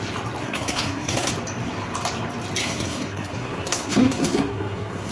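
Soaked rice being tipped and scraped from a steel bowl into a pot of boiling water: a run of brief splashes and patters as the grains drop in, the loudest about four seconds in.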